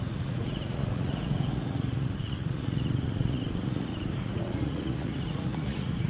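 Insect chorus: a steady high buzzing drone with a short pulsed chirp repeating at an even pace over it.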